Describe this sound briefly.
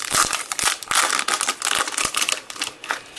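Paper wrapper of a 2012 Topps Heritage baseball card pack being torn open and crinkled by hand.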